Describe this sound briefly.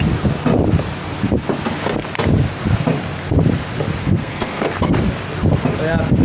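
Automatic soap packing machine running: a steady low hum with irregular clicking and clatter from its moving parts and the wrapped soap bars.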